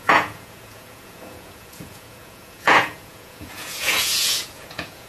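Kitchen knife slicing through a roll of semolina dough filled with date paste, the blade knocking sharply on a stone countertop with each cut: three loud knocks, the loudest about two and a half seconds in, and a few lighter taps. A brief scraping rustle follows about four seconds in.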